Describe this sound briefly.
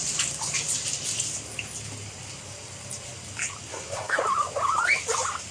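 A crowd of guinea pigs squeaking in short calls, a few of them rising in pitch.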